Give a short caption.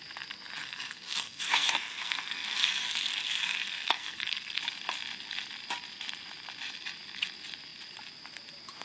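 Two eggs frying in a small skillet on a canister gas stove.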